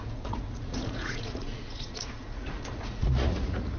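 Water poured from a plastic squeeze bottle splashing onto a small steel plate, rinsing off the vinegar it soaked in. A low thump about three seconds in.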